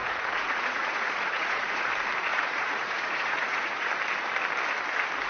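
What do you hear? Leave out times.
A large crowd applauding, unbroken and steady throughout.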